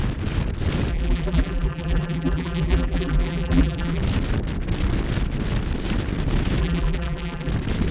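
Steady wind buffeting the microphone of a camera mounted on a motorcycle riding at road speed, with the motorcycle's running masked underneath.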